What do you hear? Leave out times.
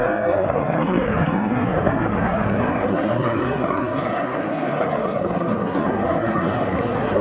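F-16 fighter jet engine at full power on its takeoff run and climb-out.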